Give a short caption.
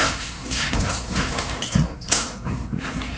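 Two dogs, a Shiba Inu and a German Shepherd, playing chase, whining and giving a few short barks.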